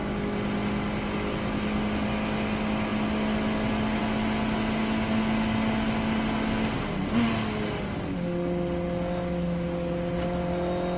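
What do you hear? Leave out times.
Formula Ford race car's four-cylinder engine running hard at high revs, heard from the open cockpit with wind noise.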